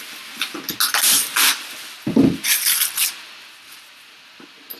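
Clear plastic shrink wrap crinkling and tearing as it is pulled off a cardboard jersey box, in several quick rustling bursts, with a dull thump of the box being handled about two and a half seconds in.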